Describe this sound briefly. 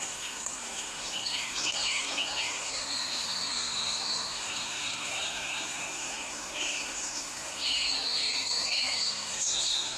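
Several songbirds singing in turn over a faint steady background hiss. There are groups of repeated chirped phrases, a quick run of falling notes, and some higher whistled notes later on.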